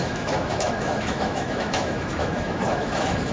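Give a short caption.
Tournament-hall background noise from a blitz chess game, with irregular sharp clicks of chess pieces being set down and chess clocks being pressed.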